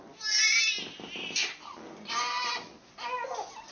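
A newborn baby crying in about four short, high-pitched wails while being swaddled.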